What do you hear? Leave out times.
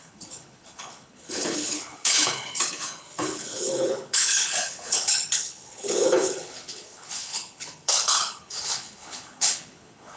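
Irregular clinking and clattering of kitchen utensils and dishes, spoons knocking against bowls as they are handled.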